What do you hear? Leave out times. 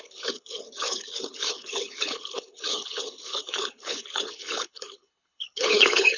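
Hand-milking a cow into a steel pail.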